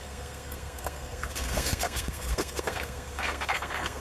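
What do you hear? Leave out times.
Paper tissue rubbing on a flat grey ribbon cable: faint, irregular scratchy rustling as sticky residue is wiped off.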